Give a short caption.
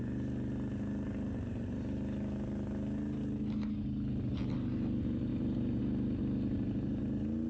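Can-Am Outlander X mr ATV engine running under throttle while riding through shallow river water, its pitch rising and falling several times as the throttle is worked.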